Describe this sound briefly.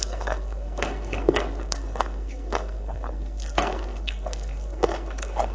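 Close-miked eating by hand: fingers mixing rice and curry on a plate, and a mouth chewing with irregular wet smacks and clicks. A steady low hum runs underneath.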